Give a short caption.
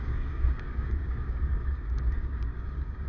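Wind buffeting the microphone of a camera on a moving motorcycle ridden in light rain, a steady low rumble, with tyres hissing on the wet road. A few faint ticks sound here and there.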